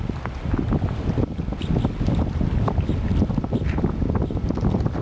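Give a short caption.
Wind buffeting the microphone: a loud, gusty low rumble that rises and falls irregularly, with no steady engine tone.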